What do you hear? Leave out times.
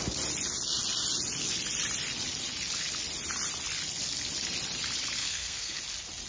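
Water sprinkled in fine streams onto the soil of a freshly sown seed bed, a steady splashing hiss.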